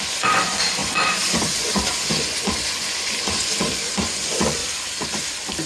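Spatula stirring penne pasta through sauce in a hot frying pan: repeated scraping strokes against the pan over a steady sizzle. Two sharp clinks stand out about half a second in.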